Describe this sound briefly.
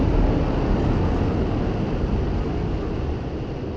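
A giant ocean wave breaking, heard as a deep, steady rushing noise.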